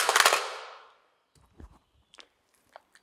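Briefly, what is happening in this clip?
Magazine release on an AR-pattern rifle pressed.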